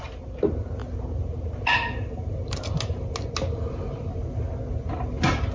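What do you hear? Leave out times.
Metal canning lids on hot glass mason jars of pressure-canned kokanee popping as the jars cool: a scatter of sharp pings and ticks.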